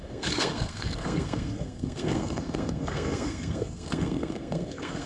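Oars rowing an inflatable pontoon boat: the blades dipping and pulling through the water with small splashes and knocks. The sound cuts off suddenly near the end.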